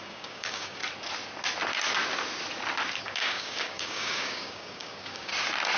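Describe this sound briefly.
Newspaper pages being turned and smoothed by hand.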